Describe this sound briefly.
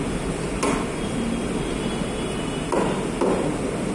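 A stylus pen tapping on the glass of an interactive touchscreen panel: seven sharp taps at uneven intervals, over a steady low background hum.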